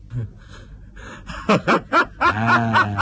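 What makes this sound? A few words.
laughter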